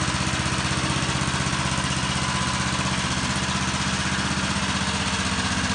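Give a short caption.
Flathead single-cylinder lawnmower engine running steadily with an even beat.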